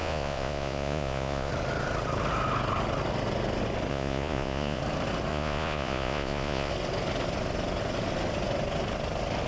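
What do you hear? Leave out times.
Go-kart engine running at speed, its pitch drifting gently up and down, over a heavy low rush of wind on the microphone.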